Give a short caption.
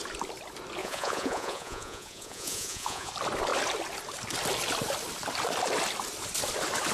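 Water splashing and sloshing at the edge of the bank over a sunken log snag.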